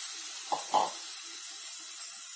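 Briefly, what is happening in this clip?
Onion-tomato masala in hot oil in a pressure cooker sizzling as sprouts are tipped in.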